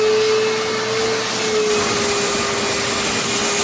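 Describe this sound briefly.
Vacuum cleaner with a small hose running with a steady whine that dips slightly in pitch a couple of times, sucking aluminum shavings out of a freshly tapped head-bolt hole in an engine block.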